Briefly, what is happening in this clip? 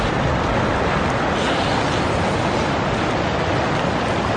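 Steady rush of river water.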